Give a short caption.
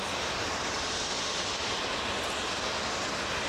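Rolls-Royce Trent XWB jet engines of an Airbus A350 taxiing past.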